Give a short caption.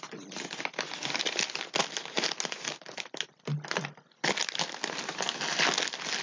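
Plastic packaging crinkling and crackling as it is handled and opened, nearly without a break apart from a few short pauses.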